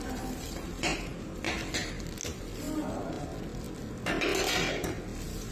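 Steel surgical instruments (forceps and needle holder) clinking as they are handled: a few separate sharp clicks, then a short burst of clattering about four seconds in.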